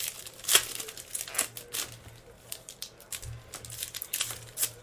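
Foil wrappers of Donruss football card packs crinkling and tearing as they are ripped open by hand, in quick irregular crackles with a sharp crackle just under a second in.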